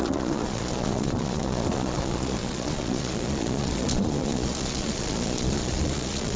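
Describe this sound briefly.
Thunder with steady rain.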